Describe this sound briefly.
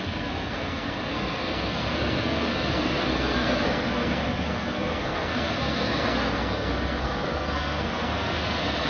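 A Scania fire truck's diesel engine running as it pulls out and draws closer.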